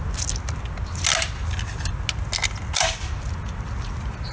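Metallic clicks from a semi-automatic shotgun being handled: two sharp ones about a second and a half apart, with lighter clicks around them.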